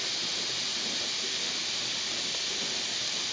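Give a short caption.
Stir-fried broccoli sizzling in a hot frying pan as a steady, even hiss, from a splash of vegetable broth just poured over it.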